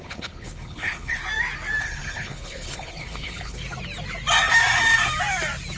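Domestic chickens calling: a shorter call about a second in, then a loud rooster crow about four seconds in lasting over a second, over a steady low rumble.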